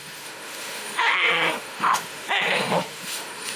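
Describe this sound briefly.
Shiba Inu barking at a vacuum cleaner head in short, sharp barks.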